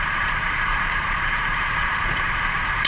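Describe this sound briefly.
Armstrong 33-W cable-tool drilling rig running with a steady mechanical clatter.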